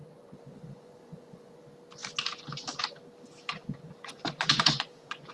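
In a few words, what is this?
computer keyboard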